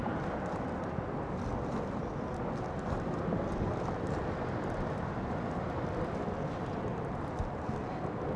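Aircraft passing overhead: a steady, broad rumble with no clear rise or fall.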